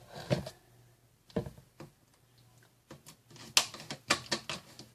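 Slime being kneaded and pulled by hand close to the microphone, giving irregular sharp wet clicks and small pops, most of them clustered in the second half.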